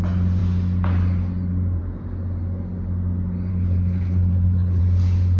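A steady low mechanical hum with a fainter, higher tone above it, and a few short rustling sounds about half a second and a second in, and again near the end.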